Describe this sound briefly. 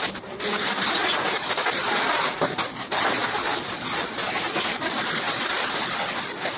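Crinkling and rustling of a foil-faced fibreglass insulation bag and its plastic wrapping being handled and pressed against a door, a steady crackle dotted with sharp snaps.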